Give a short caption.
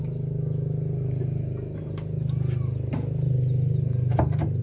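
Kubota single-cylinder diesel engine running steadily, with a few sharp metallic clinks of tools on the engine.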